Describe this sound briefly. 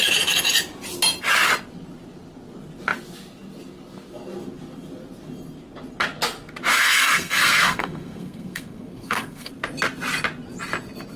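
Flat steel file rasping back and forth through a rough-edged slot in a rectangular steel tube clamped in a bench vise, smoothing the edges of the slot.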